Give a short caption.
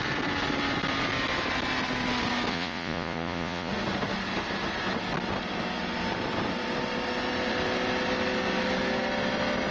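BMW K1200S inline four-cylinder engine running under heavy wind noise on the move.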